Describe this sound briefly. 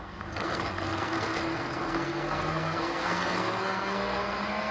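AutoGyro MTOsport gyroplane's engine idling steadily.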